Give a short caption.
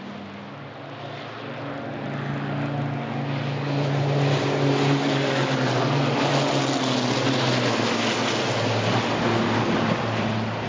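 Race trucks' diesel engines running hard as they pass at speed.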